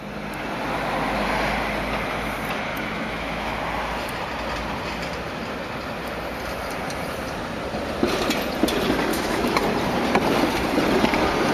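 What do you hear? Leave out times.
ČKD Tatra trams running on the tracks.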